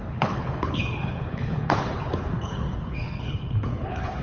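Badminton rally: rackets strike the shuttlecock in several sharp pops, the loudest about two seconds in, while court shoes squeak in short chirps on the hall floor.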